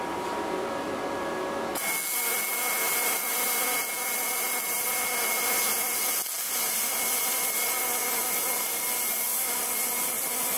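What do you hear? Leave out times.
Aluminum MIG welding with a spool gun in spray transfer.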